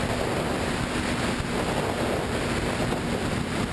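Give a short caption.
Heavy wind rush over the microphone from a Suzuki GSX-R sportbike at speed, with a steady engine drone underneath.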